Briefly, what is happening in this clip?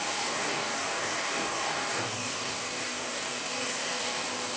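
Plastic injection moulding machine running.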